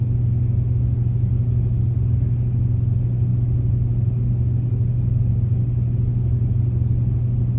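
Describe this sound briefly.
A steady low hum that holds one pitch and level, with no other clear sound.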